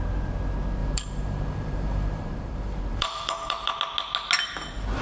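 A quick run of about eight sharp metallic clicks with a ringing tone, roughly six a second, as the T-handle hex key works the generator cover plug screws out; one faint click comes about a second and a half earlier.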